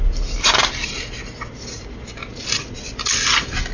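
Paper rustling from a sticker book being picked up and handled, in two short bursts: one just under a second in and a louder one at about three and a half seconds.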